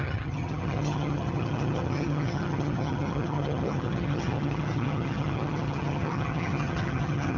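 Tractor's diesel engine running steadily under load while pulling a potato digger.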